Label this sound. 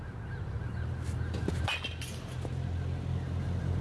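baseball bat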